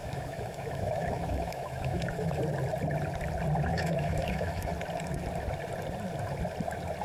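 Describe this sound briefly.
Underwater sound through a camera housing.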